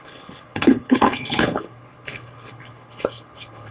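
Small cardboard shipping box being handled and opened by hand. A cluster of sharp knocks and scrapes comes about a second in, followed by lighter rustling and taps of cardboard.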